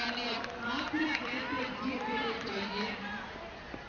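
A man talking steadily, with voices faintly in the background.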